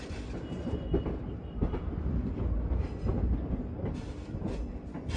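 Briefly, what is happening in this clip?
ICF passenger coaches of an Indian express train running along the track.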